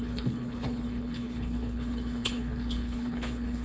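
Cooked blue crab shells being cracked and picked apart by hand: scattered light clicks and snaps, over a steady low hum.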